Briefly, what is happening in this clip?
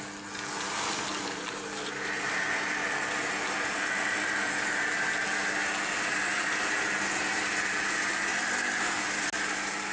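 Märklin H0 model trains running on metal M-track: a steady electric hum with the continuous rolling rattle of coach wheels on the track.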